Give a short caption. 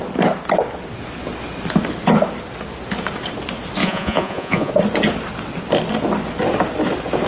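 Irregular small clicks and knocks of hard plastic being handled: hands working the bulb sockets, wiring and a black plastic piece on the back of an Infiniti G37 tail light housing.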